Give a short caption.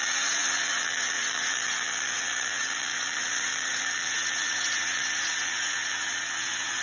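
Ryobi hammer drill boring into a concrete floor in hammer-and-rotation mode, drilling the hole for a wedge anchor: a steady motor whine with rapid hammering.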